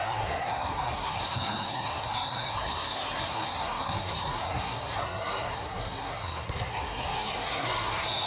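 Volleyballs being struck and hitting the floor, sharp knocks over a steady hubbub of voices echoing in a large hall, with one louder smack about one and a half seconds in.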